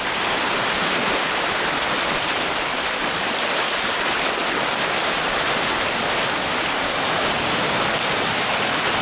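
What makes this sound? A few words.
wind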